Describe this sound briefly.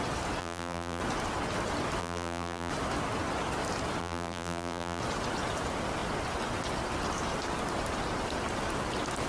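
Steady rain falling, an even hiss with many small sharp drop ticks scattered through it.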